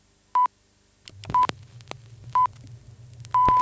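Radio time-signal pips: three short beeps of one steady pitch, about a second apart, then a longer beep at the same pitch near the end. A low rumble sits under the middle beeps.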